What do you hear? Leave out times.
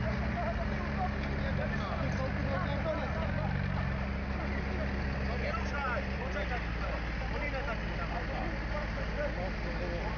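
Volvo BV 202 tracked carrier's engine running while the vehicle sits in swamp water and mud.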